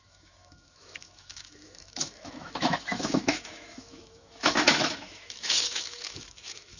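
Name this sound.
dry plants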